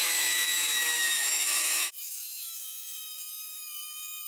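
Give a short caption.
Porter-Cable circular saw with a dull blade starting up with a rising whine and cutting laminate-faced plywood, pulled backwards along the scribe line.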